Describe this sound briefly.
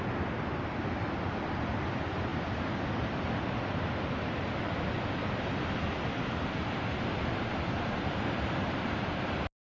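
Steady rushing of Helmcken Falls, a tall waterfall.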